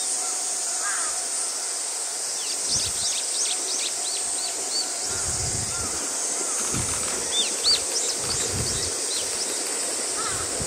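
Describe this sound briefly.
Summer countryside ambience: a steady high drone of insects.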